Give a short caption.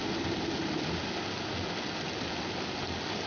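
Heavy rain beating steadily on a car's roof and windscreen, heard from inside the cabin, with the car's engine running underneath.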